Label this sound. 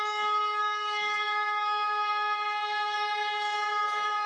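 horn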